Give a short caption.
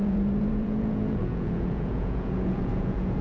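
Cabin sound of a VW Golf 7 GTI TCR's turbocharged four-cylinder accelerating hard.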